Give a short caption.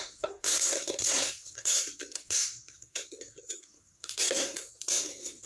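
Thin plastic drinking bottle crackling and crinkling as it is cut with scissors and handled, in an irregular string of sharp crackles.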